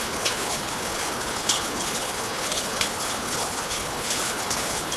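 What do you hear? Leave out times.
Steady rain falling, an even hiss dotted with many distinct drop ticks and spatters.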